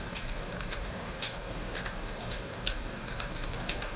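Computer keyboard typing: irregular keystrokes, a few a second, with short pauses between them.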